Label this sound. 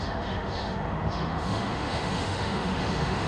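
freight train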